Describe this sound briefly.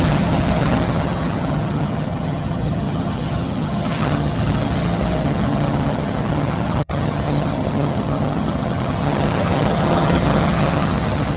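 Ocean surf breaking and washing up onto a sandy beach.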